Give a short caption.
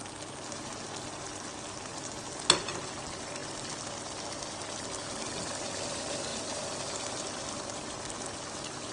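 Tori (gourd) curry in onion-tomato masala sizzling steadily as it fries in its oil in a pan, the dish cooked through.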